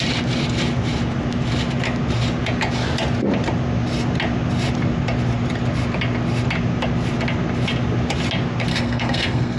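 Light, irregular metal clicks and ticks of a 5 mm Allen key turning and reseating in the chain tensioner bolt as the bolt is unscrewed, over a faint steady hum.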